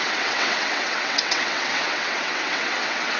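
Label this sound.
rain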